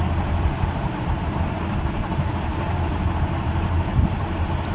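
Steady low background rumble, like room or mains hum, with no distinct events.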